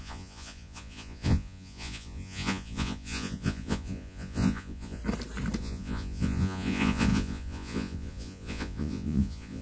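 Kittens crunching dry kibble from a tray, with newspaper crinkling beneath them: a run of irregular small clicks and crackles.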